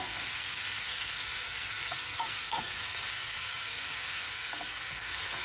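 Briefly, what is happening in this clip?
Shrimp, sliced peppers and carrots sizzling in oil in a frying pan, a steady hiss, with a wooden spatula knocking and scraping against the pan now and then as the mix is stirred.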